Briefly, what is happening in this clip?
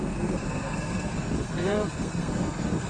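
Motorcycle engine running steadily while riding along a road, with road and wind noise.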